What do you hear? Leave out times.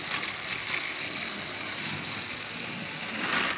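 Several battery-powered Trackmaster toy trains running on plastic track.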